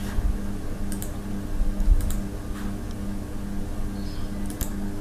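About five scattered clicks from a computer's mouse and keyboard, spaced irregularly, over a steady low electrical hum.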